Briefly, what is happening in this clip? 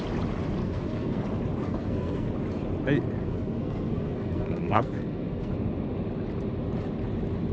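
Steady wind noise on the microphone over open harbour water, with a faint steady hum underneath.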